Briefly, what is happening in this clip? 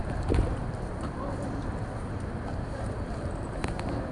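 City street ambience.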